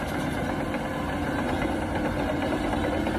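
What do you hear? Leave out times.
Shantui DH17 crawler bulldozer running steadily as it pushes soil with its blade.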